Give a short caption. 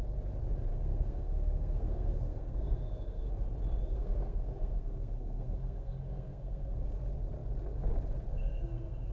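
Steady low rumble of engine and road noise inside a Mahindra Scorpio's cabin as it drives slowly through city traffic.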